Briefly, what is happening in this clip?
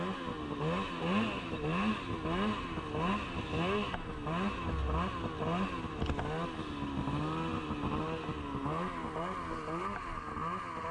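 Polaris snowmobile engine under a rider's throttle.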